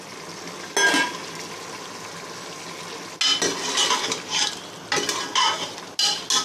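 Goat meat frying in ghee in a pressure cooker, a steady low sizzle, stirred with sharp scraping strokes against the pot: one about a second in, then a run of strokes in the second half.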